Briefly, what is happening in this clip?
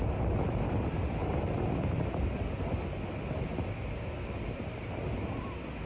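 Ocean surf washing onto a sandy beach, mixed with wind buffeting the microphone, as a steady rushing noise.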